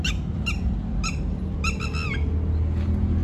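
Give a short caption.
Red-wattled lapwing calling repeatedly, sharp high notes in quick runs, over a steady low rumble of road traffic.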